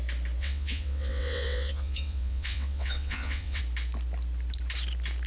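A sip of white wine drawn from a glass about a second in, followed by soft mouth clicks and lip smacks as the wine is worked around the mouth. A steady low hum runs underneath.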